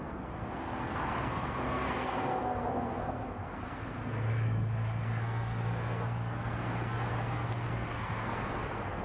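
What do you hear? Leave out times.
Boeing 777 jet engines running: a loud, steady roar with held tones.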